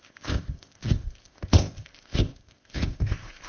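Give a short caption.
Hands kneading and poking a large mound of glitter slime: a fast run of sticky clicks, pops and squishes as the slime is pressed and pulled apart.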